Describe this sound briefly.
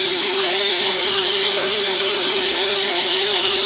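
Table saw running steadily, a constant hum and whir that holds the same level throughout, with its blade set about a quarter inch high for cutting shallow dados.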